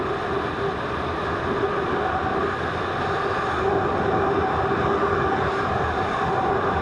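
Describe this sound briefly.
Motorcycle on the move heard through a helmet-mounted action camera: steady wind rush over the microphone with a constant engine hum at cruising speed.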